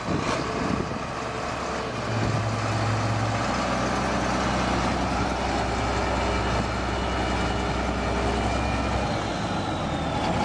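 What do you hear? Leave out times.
International Harvester 3588 2+2 tractor's six-cylinder turbo diesel engine running steadily as the tractor moves up close.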